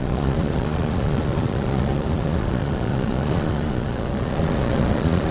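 Steady, even rushing noise with no distinct events or rhythm, like the background noise of a loud industrial site.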